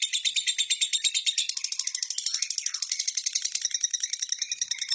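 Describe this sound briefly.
Lovebird chattering in one long, unbroken run of rapid, high-pitched chirps.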